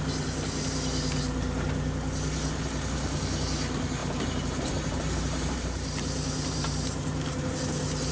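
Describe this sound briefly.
Steady drone of a small fishing boat's engine and hydraulic net hauler running while a gill net is hauled aboard, with a higher hiss coming and going.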